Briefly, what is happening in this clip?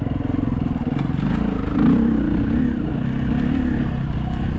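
Dirt bike engine running hard while riding a single-track trail, its pitch rising and falling with the throttle and easing off briefly a few times.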